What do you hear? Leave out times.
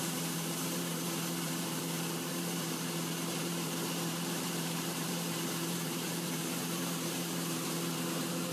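John Deere 9570 STS combine running close by, with its unloading auger running and shelled corn pouring from the spout into the semi trailer.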